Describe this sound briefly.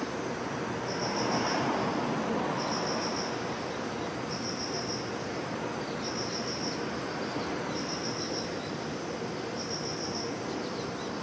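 Insects chirping.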